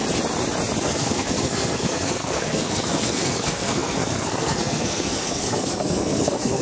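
Muddy flash floodwater rushing down a river channel in a loud, steady torrent, with wind buffeting the microphone.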